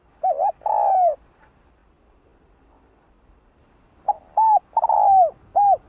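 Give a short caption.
Spotted dove (Streptopelia chinensis) singing its calling coo.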